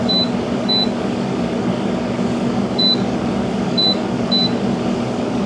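Short high beeps from the Haier wine fridge's control panel, six in all at uneven spacing, each a button press as the set temperature is raised. The fridge's Peltier cooling fans run with a steady hum underneath.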